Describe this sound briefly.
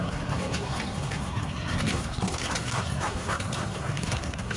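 Dogs' paws and claws tapping and scuffing on a wooden play platform: irregular sharp taps over a low steady background.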